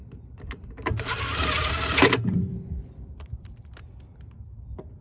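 DeWalt cordless impact driver run for about a second, hammering a fine-thread bolt into the mower's plastic carburetor threads. A few light clicks of handling come before and after.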